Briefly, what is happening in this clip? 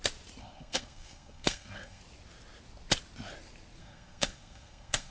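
Machete slashing through weeds and brush held aside with a forked stick, cutting low along the ground: six sharp cuts at an uneven pace.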